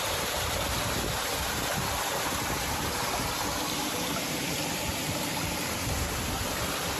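Small forest stream spilling over a low rock step, a steady rush and splash of running water.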